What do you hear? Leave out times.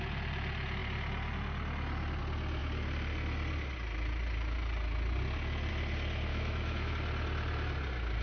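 Loader backhoe's engine running with a low, steady drone.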